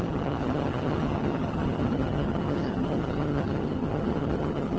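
Steady drone aboard the car ferry Mary Ellen under way: the ship's engines running, with a constant rushing noise mixed in.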